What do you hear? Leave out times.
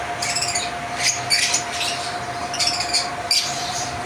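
Lovebirds chattering.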